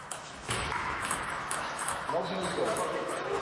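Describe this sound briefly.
Table tennis ball clicking off the bats and table in quick rallies, with short breaks between points.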